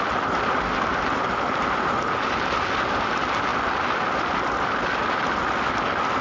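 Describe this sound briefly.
DN iceboat sailing: its steel runners hiss and rumble steadily over the ice, mixed with rushing wind, at a constant loud level throughout.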